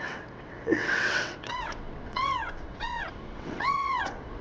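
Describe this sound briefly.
Neonatal orange kitten crying in about a dozen high, arching meows, one after another, the last one longest with a falling tail. The cries come while it is being rubbed with a tissue to make it urinate. Two brief noisy bursts come just before the cries begin.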